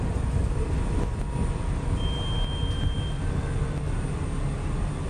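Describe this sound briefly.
PATCO electric rapid-transit train running along the track, heard from inside the lead car: a steady low running noise.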